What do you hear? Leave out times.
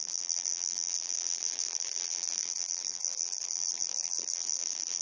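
A steady, high-pitched, rapidly pulsing insect chorus over faint small waves lapping on sand.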